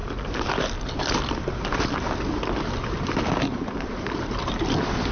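Irregular clicking and clattering of fishing lures and plastic tackle cases being rummaged through, over a steady low rumble, with a few sharper clicks about three and a half seconds in.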